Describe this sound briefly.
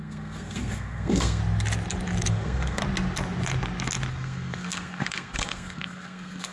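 Small metal clicks and rattles as a throttle cable and its clamp are fitted by hand to a Kawasaki V-twin's control bracket.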